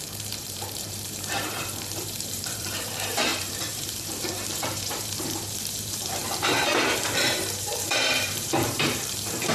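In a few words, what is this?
frying butter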